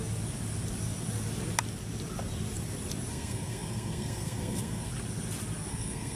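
Steady low hum with faint, steady high-pitched tones above it, and one sharp click nearly two seconds in.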